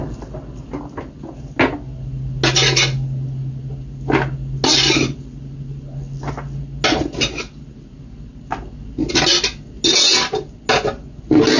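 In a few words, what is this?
spoon and pot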